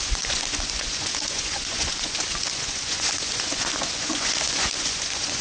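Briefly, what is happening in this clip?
Trail camera recording of a woodland trail: a steady high hiss with many irregular crackles and ticks, the kind made by rain or hooves on dry fallen leaves.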